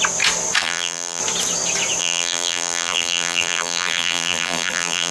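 Two sharp clicks about half a second and half a second in as the chicken coop's door latch is worked, then chickens clucking in short soft calls, more often in the second half. A steady high insect drone runs underneath.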